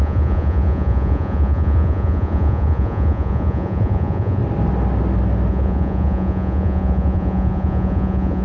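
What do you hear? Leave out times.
Truck engine and tyre noise heard inside the cab at highway speed, a steady low drone.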